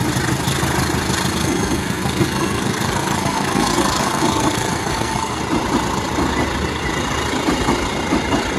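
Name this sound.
train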